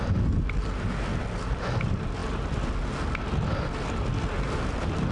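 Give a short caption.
Wind buffeting the microphone of a camera on a moving bicycle: a steady, fluctuating low rumble with a few faint ticks.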